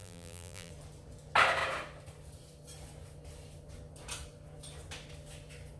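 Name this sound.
spray bottle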